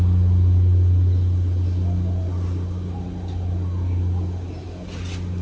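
Casablanca Delta II ceiling fan with a Samsung K55 motor running with four blades: a steady low hum that swells and fades slowly. A brief hiss about five seconds in.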